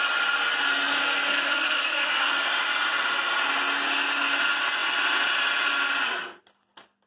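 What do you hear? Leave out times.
Electric winch motor running under power, driving the lift along its rail: a steady high whine with a lower note that swells and fades a few times.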